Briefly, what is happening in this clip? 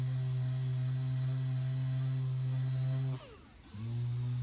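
Random orbital sander running steadily while sanding body filler on a car door.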